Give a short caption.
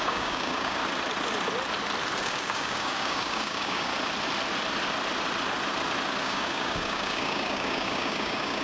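Steady running noise of vehicles or machinery mixed with indistinct voices.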